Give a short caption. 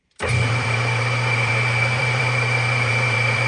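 Light metal clicks and knocks as the spider-chuck assembly is fitted into the metal lathe's chuck.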